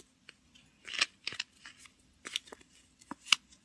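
Pens and ring-bound paper cards handled by hand: a short scratchy rustle about a second in, then several sharp separate clicks and taps.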